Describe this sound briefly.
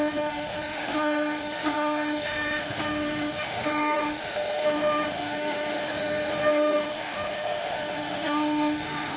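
CNC router spindle carving wood: a steady high-pitched whine over the hiss of the cutter.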